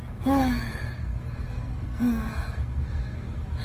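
A woman's short voiced sighs, three of them, each falling in pitch, as she catches her breath from a resistance-band workout. A steady low hum runs underneath.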